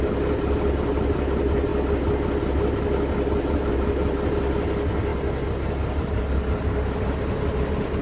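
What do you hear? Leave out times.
Volvo Penta AD41 four-cylinder turbo marine diesel idling steadily about a minute after a cold start, with a steady humming whine over the engine's running note.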